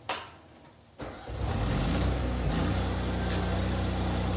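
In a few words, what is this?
air compressor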